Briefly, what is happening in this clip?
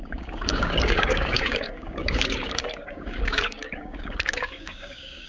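Scuba regulator breathing heard underwater: a hissing inhalation through the demand valve.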